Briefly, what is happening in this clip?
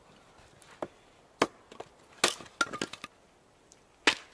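Two people splitting firewood rounds with axes.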